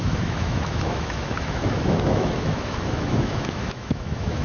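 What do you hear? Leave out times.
Thunderstorm: low rolling thunder over steady rain.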